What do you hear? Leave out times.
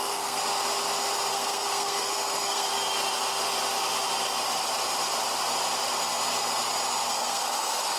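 Electric router in a pivoting sled running at full speed and cutting a curved profile into a spinning sanding drum turned by a Shopsmith: a steady high whine with the bit's cutting noise.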